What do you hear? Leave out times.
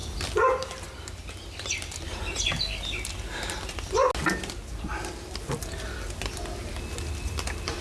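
Scattered clinks and clicks of hand tools working loose the alternator mounting on a Case 580 backhoe engine, with a few bird chirps.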